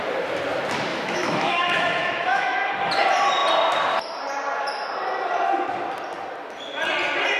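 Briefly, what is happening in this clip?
Futsal game in an echoing sports hall: players and onlookers shouting, the ball being kicked and hitting the floor, and sports shoes making short, high squeaks on the court.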